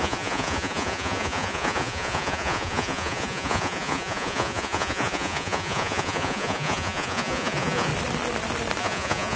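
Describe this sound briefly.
Steady rain falling, an even hiss of countless small drop impacts on the ground and nearby surfaces.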